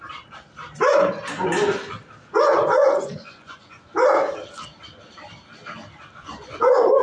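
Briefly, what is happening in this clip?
A dog barking repeatedly.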